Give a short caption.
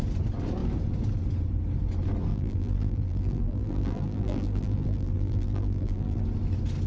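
Citroën C15 D van's diesel engine running at a steady pace, with road and tyre noise on snow, heard from inside the cab as an even low hum.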